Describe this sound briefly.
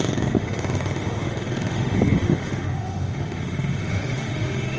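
Roadside street noise: passing vehicles and horns, with voices in the background.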